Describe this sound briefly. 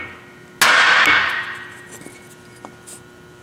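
Hammer taps on a wooden block held against a wheel hub's grease seal, knocking the raised part of the seal down flush. Each tap leaves the metal ringing.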